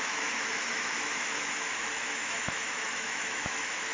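Pulsed dye laser treating cherry angiomas: a steady hiss, with faint sharp clicks about once a second from a little past halfway as the laser pulses fire.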